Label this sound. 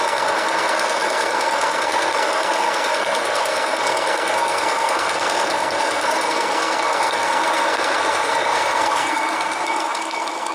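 lathe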